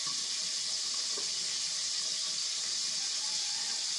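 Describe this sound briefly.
Pan of pinakbet vegetables simmering under a glass lid on a gas burner: a steady watery hiss, with a few scattered clicks.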